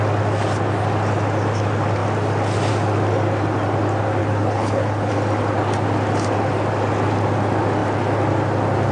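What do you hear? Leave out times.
Steady low drone of a passing Great Lakes freighter's diesel engines, carried across the water, with faint wash and ripples.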